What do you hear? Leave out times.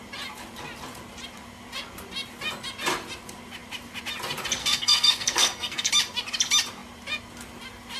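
Zebra finches calling.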